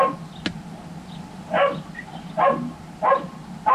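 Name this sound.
dog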